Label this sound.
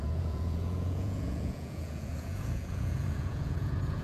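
truck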